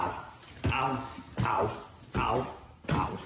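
A dog barking repeatedly: five short barks, evenly spaced under a second apart.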